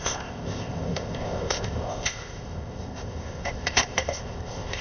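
Small metallic clicks and clacks from a Squires Bingham .22LR rifle as its detachable box magazine is seated and the action is handled. A quick run of clicks comes about four seconds in, over a steady low hum.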